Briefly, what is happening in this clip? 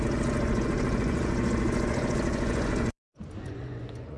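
A 2.5 hp Suzuki outboard motor runs steadily, pushing a small kayak along.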